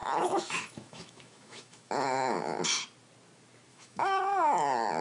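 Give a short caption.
Pomeranian vocalizing to get her ball thrown.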